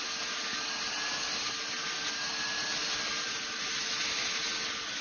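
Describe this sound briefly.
A VEVOR wet-dry vacuum running faintly while its clear upholstery attachment works over a fabric car seat.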